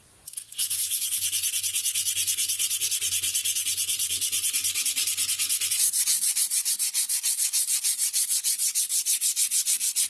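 220-grit abrasive paper rubbed by hand over a bare metal vise part in rapid back-and-forth strokes, roughly six a second, making a scratchy hiss. It starts about half a second in and stops abruptly shortly before the end.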